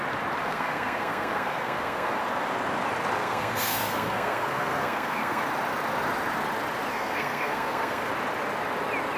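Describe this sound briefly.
Steady city street traffic noise of road vehicles running past.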